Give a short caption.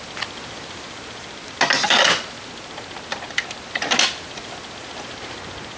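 Buttons of a Sony portable cassette radio clicking as they are pressed: a quick cluster of clicks.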